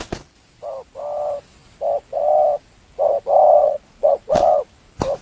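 Spotted dove (tekukur) cooing: four phrases of two notes, a short note then a longer one, a little over a second apart. A few sharp clicks come at the start and near the end.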